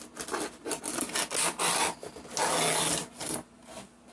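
Cardboard box and packaging scraping and rubbing as the wooden nesting dolls are slid out of it: a few short rasping rubs, the longest about one and a half and two and a half seconds in, with small clicks between.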